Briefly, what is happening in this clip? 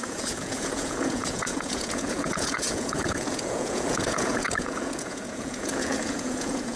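Mountain bike riding fast down a dirt trail: tyres running over dirt and rocks with the frame and parts clattering over bumps.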